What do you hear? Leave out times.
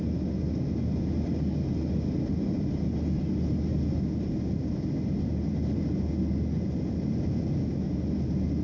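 Cabin noise inside a Boeing 737-700 climbing out after takeoff: the steady, loud, low rumble of its CFM56 turbofan engines and the airflow around the fuselage.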